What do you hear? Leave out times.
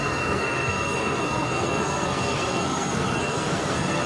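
Steady airport ramp noise: aircraft engines running, a broad rumble with a thin, steady high whine.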